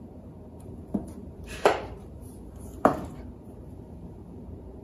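Three light, sharp taps of a metal measuring spoon against plastic spice containers and a mixing bowl, about a second apart, as salt and pepper are measured out; the last two are the loudest.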